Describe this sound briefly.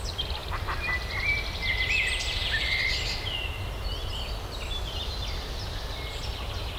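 A roosting flock of birds calling all at once: a dense chorus of short, overlapping calls with a few louder ones standing out here and there.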